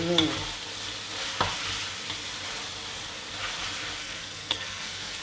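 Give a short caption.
Soy-sauce and sambal mixture sizzling steadily in a hot wok while rice vermicelli is stirred and tossed through it with a wooden spatula, with a few short knocks of the spatula against the wok.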